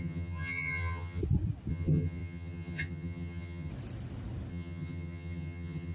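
A cat meows once, about half a second in, followed by a few low thumps and a sharp click, over a steady high chirring of crickets.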